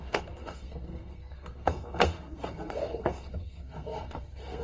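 Cardboard toy box and its packaged plastic toy cars being handled: a few light taps and clicks, with faint rustling between them.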